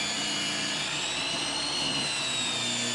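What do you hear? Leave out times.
Portable jobsite table saw running continuously while ripping pine boards lengthwise. The motor's high whine sags several times as the blade takes the wood and climbs back as each pass finishes.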